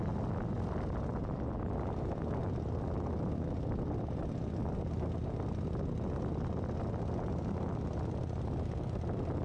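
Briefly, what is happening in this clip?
Kawasaki Vulcan 900 V-twin engine running steadily as the motorcycle cruises slowly, with wind noise on the microphone.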